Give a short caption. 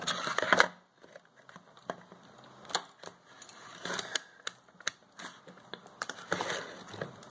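Handling noise from small-phone repair on a wooden desk: scattered clicks and taps of a plastic phone, its battery and small tools being pried and set down.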